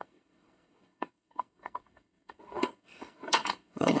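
Irregular light metal clicks and faint scraping from a Taylor Group 2 safe combination lock as its brass wheel pack is turned by hand to line up the gates, with a few louder clicks in the second half.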